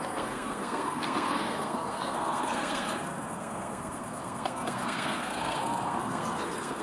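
Open-air rushing noise that swells and eases every second or two, with a few faint high chirps and a single sharp click about four and a half seconds in.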